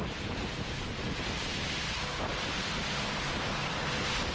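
Wind buffeting the microphone over water rushing and slapping against the hull of a deck boat moving slowly through choppy water, with a faint steady hum underneath from the boat's engine.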